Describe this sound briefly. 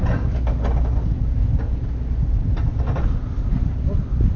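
A bristle brush scrubbing oil paint onto a stretched canvas: irregular scratchy strokes over a steady low rumble.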